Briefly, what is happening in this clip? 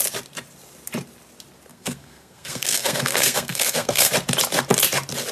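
Crunchy slime being pressed and poked by hand.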